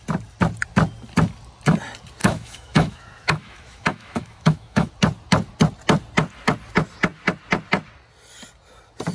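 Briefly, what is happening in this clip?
Rapid chopping with a blade on wood.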